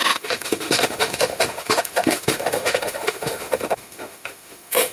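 A screwdriver unscrewing a small steel screw from the lathe's sheet-metal control box cover: a quick run of scratchy metal clicks and scrapes for about four seconds, then one sharp click near the end.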